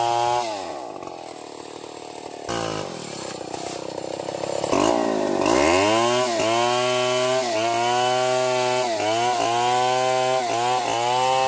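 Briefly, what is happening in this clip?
Large Stihl two-stroke chainsaw cutting through a felled log, holding a steady high engine note under load.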